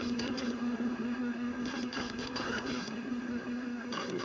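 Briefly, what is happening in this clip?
Powered-on Haas SL-30T CNC lathe humming steadily.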